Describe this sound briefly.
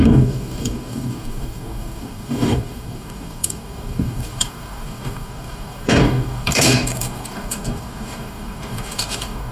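Steel parts of a hydraulic jack handled and knocked against a metal workbench: a few sharp clanks.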